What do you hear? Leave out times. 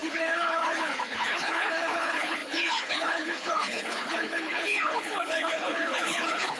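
Women's voices amplified through handheld megaphones, talking over the chatter of a crowd.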